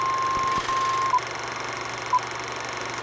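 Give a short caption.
Film-leader countdown beeps over the steady noise of a film projector.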